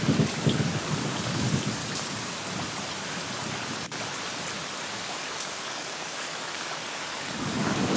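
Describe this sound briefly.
Thunderstorm.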